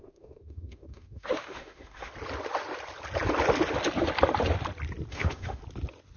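A hooked Asian carp thrashing and splashing in shallow water at the edge of the bank. The splashing starts about one and a half seconds in, is loudest in the middle, then dies down.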